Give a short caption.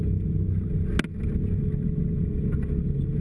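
Snowmobile engine running steadily while riding across snow.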